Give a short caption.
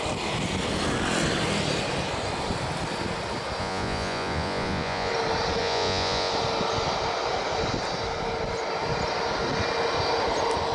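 Airbus A320's twin jet engines running.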